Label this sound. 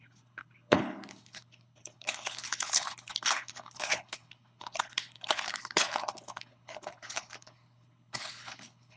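card pack wrapper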